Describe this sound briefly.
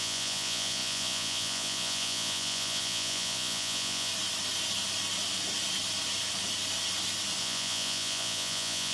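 Bendix 7128 washing machine running mid-programme, giving a steady hiss over a low hum.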